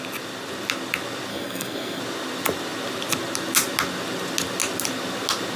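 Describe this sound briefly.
Sharp, irregular clicks and ticks of a metal spudger prying at the seam between an iPod Classic's front and rear case, working at the case's retaining clips.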